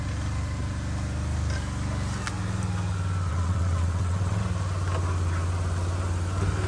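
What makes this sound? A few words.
ATV engine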